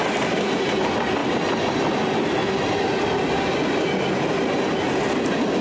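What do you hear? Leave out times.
Norfolk Southern GE D9-40CW diesel locomotive's multi-tone air horn sounding three blasts, long, short and long, as it approaches a road crossing.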